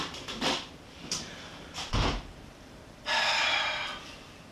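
A plastic ice cube tray knocking as it goes into a freezer drawer, then the drawer shut with a single heavy thud about two seconds in. After that comes a long sigh.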